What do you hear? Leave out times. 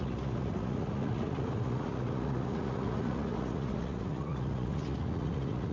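LAZ-695N bus's petrol V8 engine running under way, heard inside the cabin with road and body rattle noise.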